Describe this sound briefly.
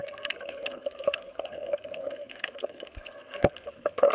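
Underwater ambience.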